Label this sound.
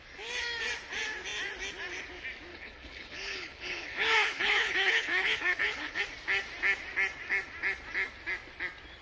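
duck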